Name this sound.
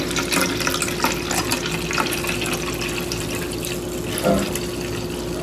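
liquid pouring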